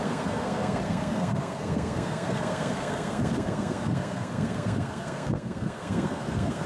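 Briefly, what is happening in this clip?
Wind buffeting the microphone over the steady rush and splashing of a wildebeest herd crossing a river.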